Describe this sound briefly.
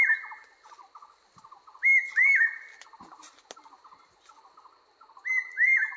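Two kinds of bird calls at once.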